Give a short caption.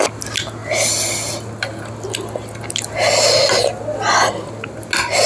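Close-miked eating sounds: biting and chewing mouthfuls of rice and curry eaten by hand, in about half a dozen separate bursts.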